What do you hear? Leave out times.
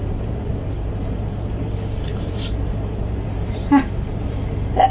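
Soft rustling of fabric as a light floral blouse is held up, shaken out and folded, over a low steady hum.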